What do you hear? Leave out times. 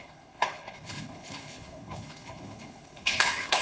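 Metal parts and loose hardware clinking and tapping against each other and the tabletop as a handle is fitted to a sheet-metal pizza oven.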